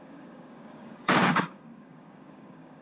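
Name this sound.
noise burst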